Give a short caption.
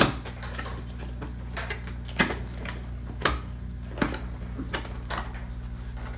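Fingers and fingernails handling a cardboard box, picking at its top flap to open it: scattered light taps and clicks.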